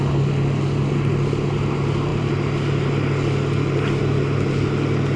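A steady low motor-like hum over a faint background hiss.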